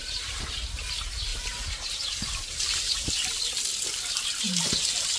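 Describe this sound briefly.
Birds chirping in rapid repeated notes over a low rumble.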